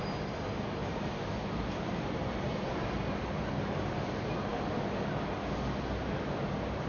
A soundwalk inside the Keleti Railway Station highlighting the extraordinary architectural acoustics of this massive structure. This recordings were originally taken while waiting for the Budapest --> Belgrade night connection. Recorded using Zoom H2n field recorder using the Mid-Side microhone formation.